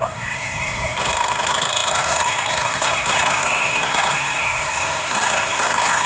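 Philips electric hand mixer switched on at low speed: its motor whine rises as it spins up just after the start, then runs steadily with a few clicks as the wire beaters whisk egg whites and sugar.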